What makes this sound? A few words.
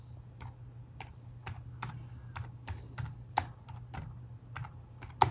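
computer keyboard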